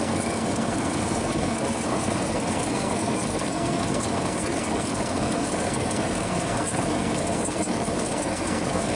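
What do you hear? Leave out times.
Cessna 172RG's four-cylinder Lycoming engine and propeller running steadily at low power, heard from inside the cockpit.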